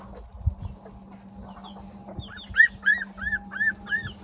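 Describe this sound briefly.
Young puppies whimpering and squeaking, a string of short high cries in clusters with quieter gaps between, over a faint steady hum.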